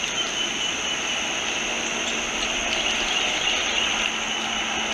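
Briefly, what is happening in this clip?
Steady chorus of insects: a high, even drone and a shimmering buzz below it, with a few faint clicks from a squirrel gnawing a pine cone.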